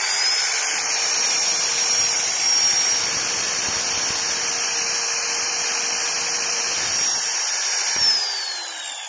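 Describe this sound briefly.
Makita M0900B 100 mm angle grinder running with no load.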